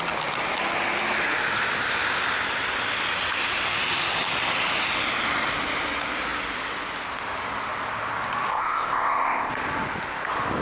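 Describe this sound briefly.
Road traffic going by: cars passing on a wet, snowy road, their tyre noise swelling and fading slowly, with a faint engine hum early on and a few sharp clicks of handling noise.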